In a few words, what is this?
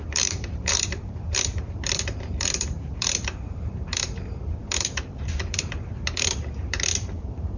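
ratcheting wrench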